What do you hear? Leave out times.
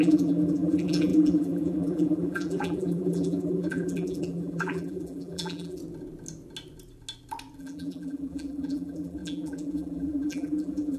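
Wet shaving-cream sounds: small squishing clicks and drips, scattered irregularly over a steady low hum.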